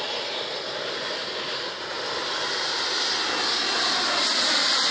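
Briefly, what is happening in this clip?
Boeing 787 airliner on final approach passing low overhead.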